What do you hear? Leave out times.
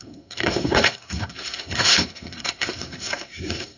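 Paper rustling and crinkling as printed paper pages are folded and flipped by hand, in a string of short irregular scrapes.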